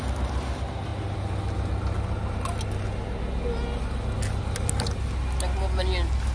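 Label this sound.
child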